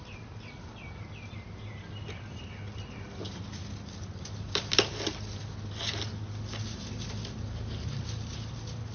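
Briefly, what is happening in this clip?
Soft rustling of long grass blades and a few light taps as two cats paw at and chew the grass in a plastic planter, over a low steady hum.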